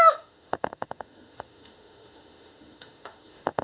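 A girl's high, drawn-out squealed call at the very start, then quiet broken by two runs of small sharp clicks and taps, one about a second in and one near the end, from kitchen items being handled while she makes play dough.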